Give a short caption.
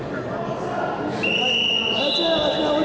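Many overlapping shouting voices, coaches and spectators calling out during a combat sambo bout.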